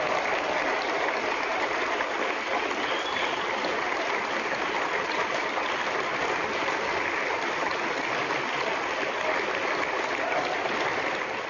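Audience applauding steadily, dense clapping from a large crowd, fading out at the very end.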